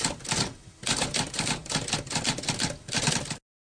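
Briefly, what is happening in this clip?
Typewriter keys clacking in a rapid run of strikes.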